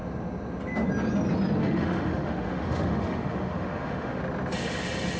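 KiHa 350 diesel railcar standing at a station platform, its diesel engine running with a steady low hum. A few metallic clanks come about half a second in and again about two and a half seconds in, and a steady hiss of air starts abruptly near the end.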